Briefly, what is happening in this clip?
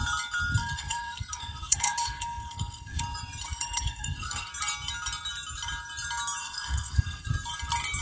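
Goats grazing and browsing leafy shrubs, with rustling and tearing of foliage and occasional goat calls, over a low, gusty rumble of wind on the microphone that comes and goes.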